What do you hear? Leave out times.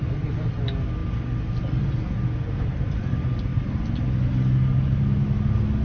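Road traffic.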